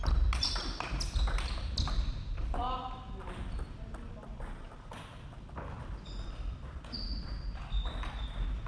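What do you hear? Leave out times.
Table tennis hall between points: voices calling out.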